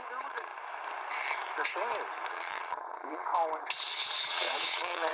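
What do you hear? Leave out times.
Talk from AM station WFAN 660 New York, received from 750 miles away and playing through the C.Crane CC Skywave portable radio's speaker.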